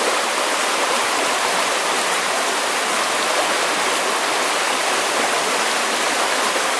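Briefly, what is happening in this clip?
Fast-flowing river rushing over rocks: a steady, even roar of water.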